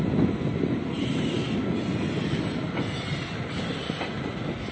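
Passenger train running along the rails, heard from aboard a moving coach: a steady, dense rolling noise of wheels on track, with a few sharp clicks in the second half.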